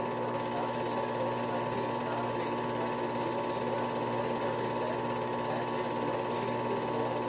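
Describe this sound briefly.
Film projector running: a steady mechanical clatter and whir from the film transport, with an unchanging hum-like tone.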